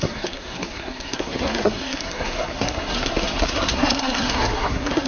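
Mountain bike rolling fast down a dirt trail, its tyres running over packed dirt and the bike rattling and clicking over bumps. A steady low rumble of wind sits on the handlebar camera's microphone.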